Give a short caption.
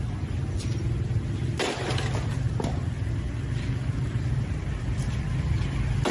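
A stone striking a motorcycle lying on pavement.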